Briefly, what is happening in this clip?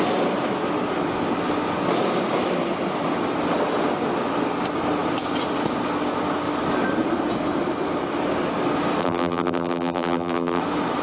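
Steady, loud machinery noise with a constant hum.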